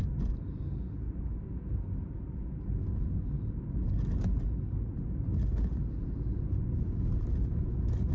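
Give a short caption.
An Opel Astra H being driven: a steady low rumble of engine and tyres on the road.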